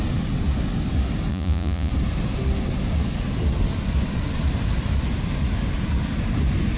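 Sea wind buffeting the microphone in a steady, fluttering low rumble, over the even hiss of heavy surf breaking on the beach.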